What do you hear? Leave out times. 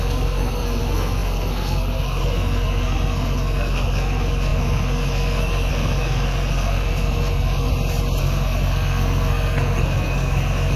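Steady low hum of a running vehicle engine, growing slowly a little louder.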